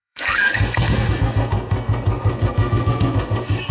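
Motorcycle engine starting about half a second in, then idling with an even beat of about seven pulses a second.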